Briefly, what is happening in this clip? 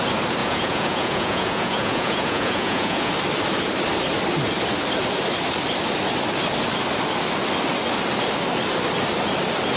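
A loud, steady rushing noise with no rhythm or breaks, like running water or a dense chorus of night insects.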